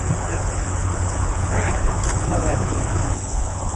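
Steady high insect drone over a low outdoor rumble, with a single faint knock about two seconds in.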